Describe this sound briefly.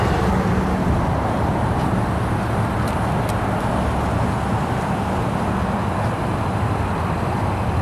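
Ford 6.7L Power Stroke V8 turbodiesel idling steadily.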